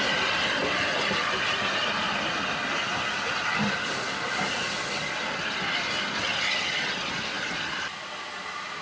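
Maunsell U class 2-6-0 steam locomotive No. 1638 moving off slowly, with a loud, steady hiss of steam from around its cylinders. The hiss drops to a quieter level about seven and a half seconds in.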